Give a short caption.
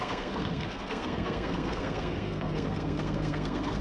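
Scott Spark 960 full-suspension 29er mountain bike rolling fast over a dirt trail covered in dry leaves: steady tyre noise with crunching leaves and frequent small clicks and rattles from the bike, with wind on the microphone.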